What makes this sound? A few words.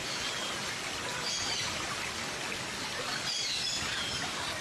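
macaw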